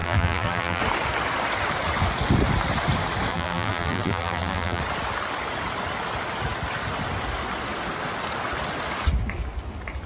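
Shallow mountain stream rushing steadily over rocks and a small cascade. About nine seconds in it cuts off, and wind rumbles on the microphone.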